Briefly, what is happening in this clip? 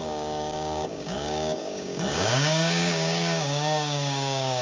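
Two-stroke chainsaw cutting wood, its engine speed rising and falling again and again as the chain bites and bogs.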